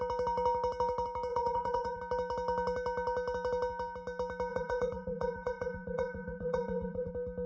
Sound effects > Other
Fingers tapping on metal using a contact mic.